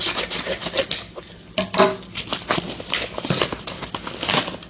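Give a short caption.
Paper padded mailer envelopes being handled and torn open.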